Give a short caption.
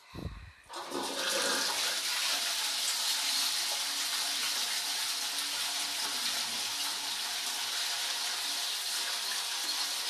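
Royal Venton New Coronet low-level cistern flushed by its lever.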